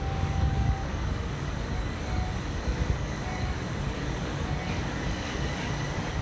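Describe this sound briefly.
Bangkok Gold Line two-car rubber-tyred automated people mover (Bombardier Innovia APM 300) pulling into the elevated platform. A steady low rumble of its rubber tyres on the concrete guideway, with a faint high steady tone above it.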